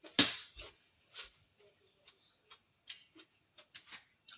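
Small clicks and crackles of a cooked shellfish shell being cracked and peeled by hand, with one louder crack about half a second in followed by a scatter of lighter ticks.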